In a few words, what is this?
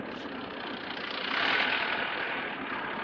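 engine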